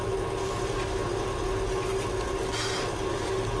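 Steady low electrical hum, with one brief soft hiss about three seconds in.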